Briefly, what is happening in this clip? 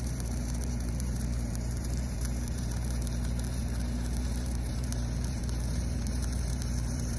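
Stick-welding arc burning an eighth-inch 7018 low-hydrogen rod at about 140 amps.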